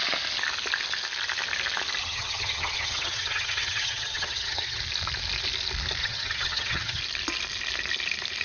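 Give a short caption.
Fish heads going into hot oil in a metal kadai.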